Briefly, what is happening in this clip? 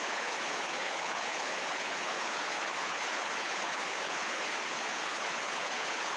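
Heavy rain falling on a greenhouse roof of 6-metre-wide, 80-micron UV plastic film, a steady, even hiss with no breaks.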